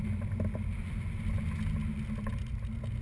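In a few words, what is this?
car engine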